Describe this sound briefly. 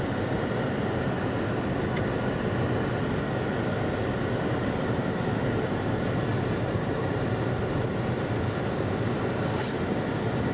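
Steady engine and tyre noise of a car driving on a snow-covered road, heard from inside the cabin.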